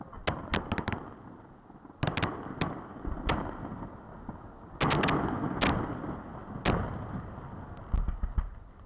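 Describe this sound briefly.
Aerial firework shells bursting.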